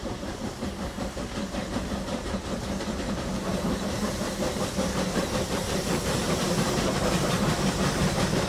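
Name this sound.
steam locomotive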